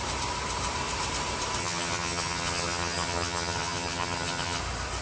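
1975 Chevrolet Caprice's V8 engine idling steadily with an even low rumble, running again after sitting unstarted for 28 years.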